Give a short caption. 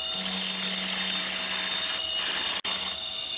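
Walnut being turned on a wood lathe: a continuous scraping hiss of the tool cutting the spinning wood, broken by several short pauses.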